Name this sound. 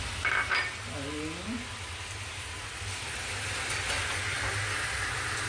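frying food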